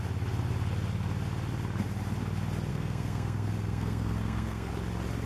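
Steady low engine drone of a motorboat on the river, with water splashing against the shoreline rocks underneath; the drone stops abruptly near the end.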